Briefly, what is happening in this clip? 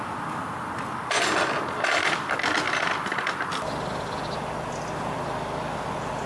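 Wooden level-crossing gate swung shut across the road and latched.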